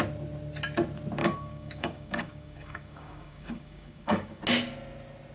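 Irregular clicks and knocks of fingers working the Fishman Presys preamp panel in the side of an acoustic-electric guitar, with two louder knocks about a second from the end. The guitar's strings ring faintly behind them.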